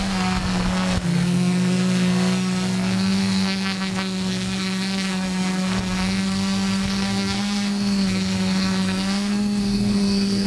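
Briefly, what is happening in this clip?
Sky Hero six-rotor multicopter's electric motors and propellers running in flight, heard close up from on board: a loud, steady hum with a whine of overtones. Its pitch wavers and dips briefly a few times as the motors change speed.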